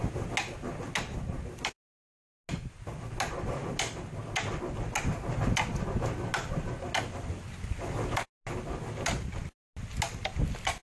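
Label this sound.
knocking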